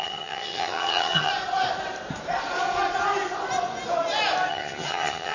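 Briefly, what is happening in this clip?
Shouting voices of coaches and crowd echo in a wrestling arena during a Greco-Roman bout.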